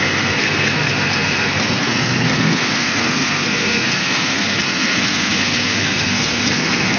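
Sea cucumber washing machine running: a steady rushing of water spray and air bubbles over a low machine hum, with a faint high whine.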